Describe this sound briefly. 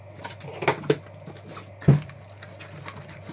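A cardboard shipping case of trading-card hobby boxes being opened and unpacked: scraping and rustling of cardboard flaps and tape, with irregular knocks as the case and boxes are moved and set down.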